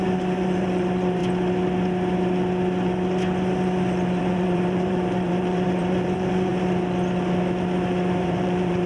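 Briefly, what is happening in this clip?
Sakpattana KM-D No.2 combine harvester running steadily while cutting lodged rice: its 220 hp turbo diesel engine and threshing machinery give a loud, even drone that dips slightly in pitch a few times as the load changes.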